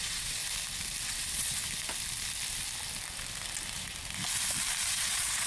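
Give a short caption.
Diced potato and bacon frying in a pan over a campfire.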